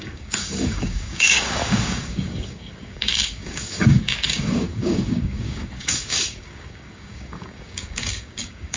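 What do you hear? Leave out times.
Brio wooden toy trains and play pieces being handled, giving scattered light clicks and knocks.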